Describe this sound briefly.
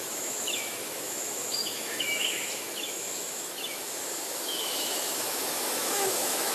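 Insects calling in the woods.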